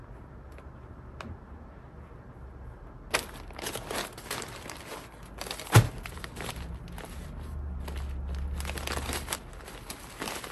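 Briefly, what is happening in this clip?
Plastic bead storage being handled: small zip-lock plastic bags of beads crinkling, with sharp clicks and knocks from clear plastic compartment boxes, in irregular bursts.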